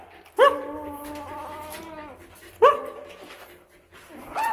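Newborn puppy crying in high-pitched squeals: a long cry about half a second in, a shorter one just before three seconds, and another rising into a cry near the end.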